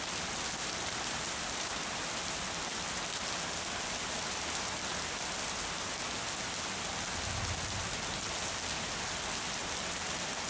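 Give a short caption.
Steady rain falling on a hard surface, an even hiss throughout. Three brief low rumbles come through it.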